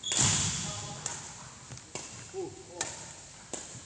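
Badminton rally sounds in a large hall: a loud hit with ringing echo just under half a second in, then sharp racket-on-shuttlecock hits roughly once a second. Quick footsteps and shoe sounds on the wooden court and a short vocal sound come between the hits.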